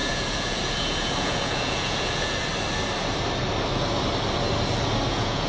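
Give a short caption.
Machinery running steadily: an even, loud noise with a low hum under it.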